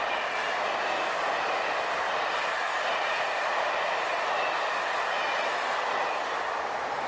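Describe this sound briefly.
Passenger train passing at speed.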